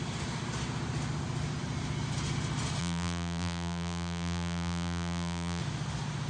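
An engine idling: a steady low drone with an even throb that does not change.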